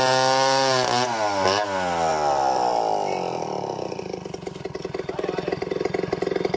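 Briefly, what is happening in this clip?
Chainsaw ripping lengthwise along a log in freehand milling, running steadily at full throttle under load.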